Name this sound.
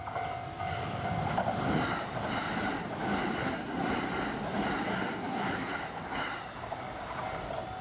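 level crossing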